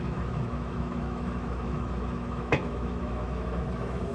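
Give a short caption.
Electrolux LAI17 17 kg top-load washing machine in its spin cycle: a steady motor hum with a low rumble as the drum spins.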